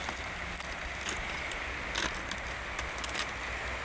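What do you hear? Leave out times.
Steady rushing of a fast, swollen muddy river, with a few sharp clicks and several short falling bird chirps over it.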